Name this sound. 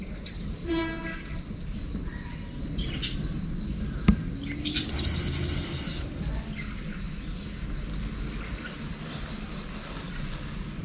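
insect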